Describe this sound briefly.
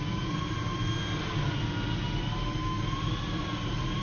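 A small radio-controlled helicopter in flight: a steady high whine from its motor and spinning rotors. The pitch rises and dips slightly now and then as the throttle and rotor speed change.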